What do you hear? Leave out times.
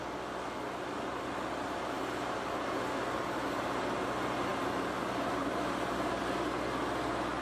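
Merlo MultiFarmer 40.9CS telehandler's diesel engine running steadily under load while pulling a four-furrow plough.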